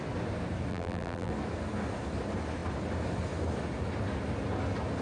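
Steady low rumble of a moving escalator going down to a subway platform, mixed with the rumble of a metro train from the tracks below.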